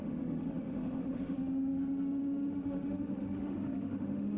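Steady low drone of a car engine running, with a held hum that rises slightly in pitch near the middle and settles again.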